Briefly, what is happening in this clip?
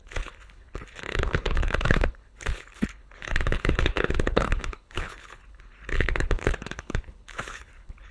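Leather gloves rubbing and creaking right beside binaural dummy-head microphones.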